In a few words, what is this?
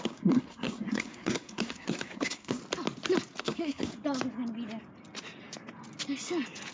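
footsteps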